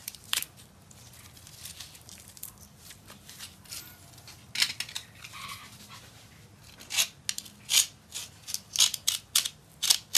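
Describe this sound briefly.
Small snips cutting through old cord wrapping on a sword handle, with the cord tearing as it is pulled away.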